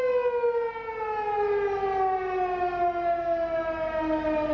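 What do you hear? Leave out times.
American Signal T-128 rotating outdoor warning siren sounding a steady alert tone.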